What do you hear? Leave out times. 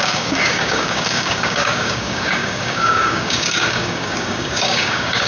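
Scattered faint clicks, taps and rustles of a wiring harness and plastic parts being handled and pushed through a Honda Ruckus scooter's frame.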